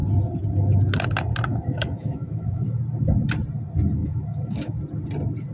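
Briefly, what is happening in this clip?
Truck engine running low and steady, heard from inside the cab as the truck rolls slowly forward.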